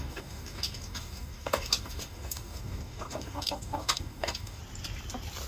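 Backyard hens clucking softly now and then, with scattered light clicks, over a low steady rumble.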